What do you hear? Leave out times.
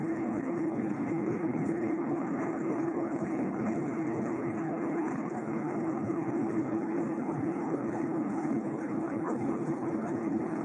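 Steady cabin noise inside a Boeing 747-400 in cruise flight: the drone of its Rolls-Royce RB211 turbofans and rushing airflow, a constant low hum over an even rushing noise.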